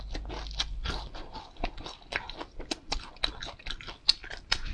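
Crunching and chewing of crispy deep-fried enoki mushrooms, with many sharp, irregular crackles as the fried batter breaks between the teeth.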